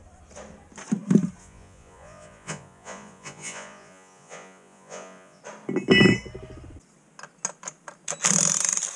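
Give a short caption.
Hand tools and metal parts being worked at an ATV's rear wheel hub while a bolt-on wheel spacer is taken off: scattered clicks and knocks.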